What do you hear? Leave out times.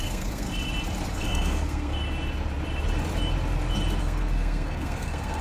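Diesel engines of heavy construction machines running steadily.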